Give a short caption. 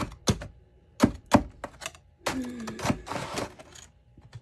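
Metal spoon chipping and scraping packed frost off the inside walls of a freezer.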